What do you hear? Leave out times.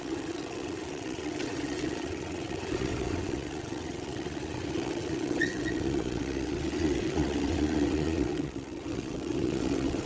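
Engine of a 250cc Lida ATV running as it is ridden, heard from the seat.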